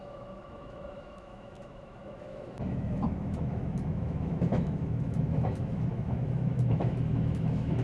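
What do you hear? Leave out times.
JR West Haruka limited express (281 series electric train) running, heard from inside the passenger car: a steady low rumble of wheels on rail with scattered clacks.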